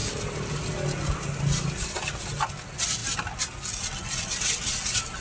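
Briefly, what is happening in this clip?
Street ambience dominated by the steady hum of road traffic, with faint voices and a few light clicks.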